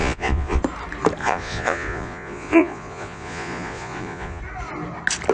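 A black Labrador panting, with one short, high yelp about two and a half seconds in, and several sharp taps and knocks around it.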